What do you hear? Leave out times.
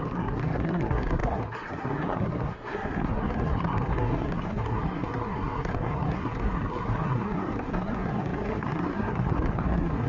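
RC car's motor whining, its pitch drifting gently up and down with speed, over a loud steady rumble of small tyres on asphalt, heard from a camera riding on the car.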